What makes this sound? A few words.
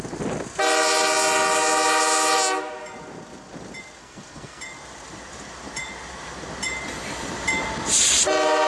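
train horn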